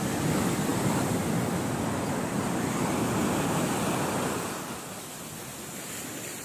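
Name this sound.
ocean waves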